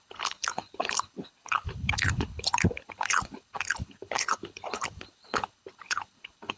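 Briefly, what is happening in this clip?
Close-miked mouth chewing a bar of milk chocolate with whole hazelnuts and almonds: many short, crisp crunches as the nuts break, with wet chewing sounds between them.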